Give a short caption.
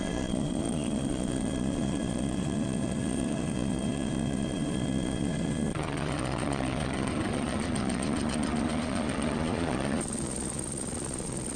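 Helicopter turbine and rotor noise heard from on board: a loud, steady drone with a high whine above it. The sound changes abruptly several times.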